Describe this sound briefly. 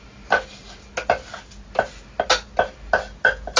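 Kitchen utensils clinking against plates and a pan while food is served.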